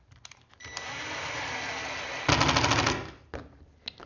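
Cordless impact driver driving a 1-inch #8 stainless steel pan head screw through a RAM ball mount base into the kayak's wooden mounting block. A steady motor whine starts about a second in, then turns into a short burst of rapid hammering as the impact mechanism kicks in while the screw seats, and stops suddenly.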